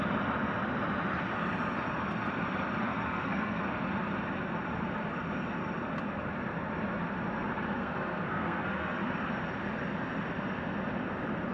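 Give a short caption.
Gas-turbine jetfoil running slowly hull-borne with its foils raised: a steady rushing engine noise with a thin high whine, slowly fading as the craft moves away.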